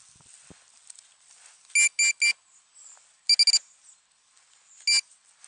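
Metal-detecting pinpointer beeping in short high-pitched bursts as its probe is worked into the soil of a dig hole, signalling a metal target close by: three beeps about two seconds in, a quick run of beeps around the middle, then single beeps near the end. Faint scrapes of the probe in the soil come in the first second.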